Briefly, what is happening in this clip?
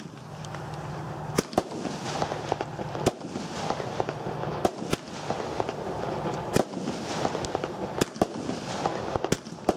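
Vulcan Fireworks High Jinx firework battery (cake) firing a continuous sequence of shots.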